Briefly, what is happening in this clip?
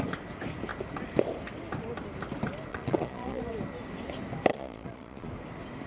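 Soft tennis rally.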